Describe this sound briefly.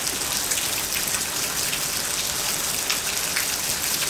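Steady rain falling, with many sharp individual drop hits.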